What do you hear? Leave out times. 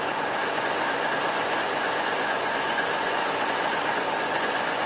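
Large turbocharged ABC V12 stationary engine running steadily on its factory test bench: an even, unbroken engine drone with a steady high-pitched whine over it.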